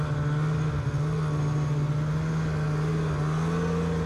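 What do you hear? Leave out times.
Polaris snowmobile engine running at steady high revs as the sled rides through snow.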